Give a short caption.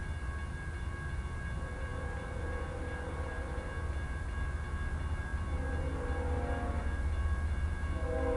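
Approaching freight train heard before it comes into view: a low rumble that slowly grows louder.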